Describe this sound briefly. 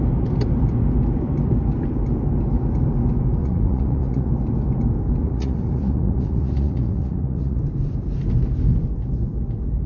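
Steady low rumble of a moving car's engine and tyres on the road, heard from inside the car's cabin, with a few faint ticks.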